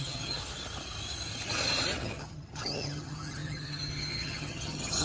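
Electric RC monster truck (Redcat Volcano EPX with a 3500KV brushless motor) driving on dirt at part throttle, its motor and drivetrain giving a mechanical noise that swells about two seconds in and again near the end.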